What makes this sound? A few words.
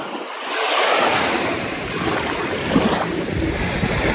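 ocean waves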